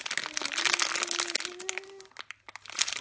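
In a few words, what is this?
plastic bag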